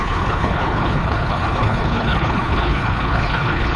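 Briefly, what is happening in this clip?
Steady engine and road noise from a vehicle driving along a paved road, heard from on board.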